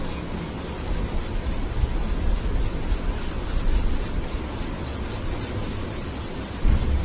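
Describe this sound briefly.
Blue oil pastel rubbing and scratching on paper in quick back-and-forth shading strokes.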